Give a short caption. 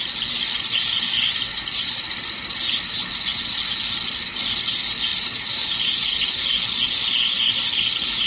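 Stryker SR-955 ten-meter transceiver's speaker putting out a loud, steady, harsh rushing noise while receiving on 27.561 MHz. It is an odd interference signal drifting down through the frequencies, which the operator takes for something more than ordinary atmospheric noise.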